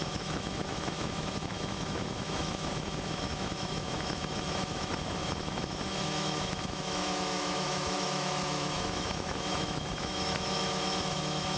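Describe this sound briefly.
DJI Phantom 2 quadcopter's four electric motors and propellers whining steadily in flight, heard close from the drone's onboard camera.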